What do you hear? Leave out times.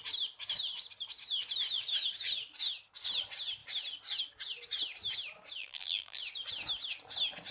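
A group of munia (emprit) fledglings giving rapid, high-pitched begging cheeps almost nonstop while being hand-fed.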